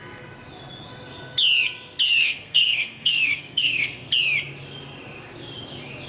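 Female Chinese hwamei calling: a run of six loud notes, each slurring sharply downward, about two a second, with softer calls just before and after.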